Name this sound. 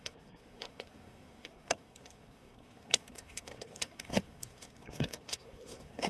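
model building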